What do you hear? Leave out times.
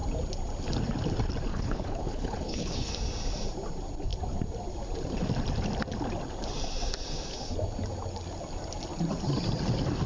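Scuba diver breathing through a regulator underwater.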